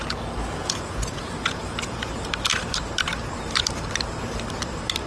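Small, sharp plastic clicks and taps from the red rocker-switch cover being pressed and snapped back onto a scroll saw's plastic switch housing. They come scattered and irregular, with a cluster about two and a half seconds in and another click near the end.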